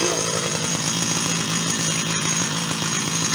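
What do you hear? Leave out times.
Petrol brush cutter's small engine running steadily as it cuts through tall grass.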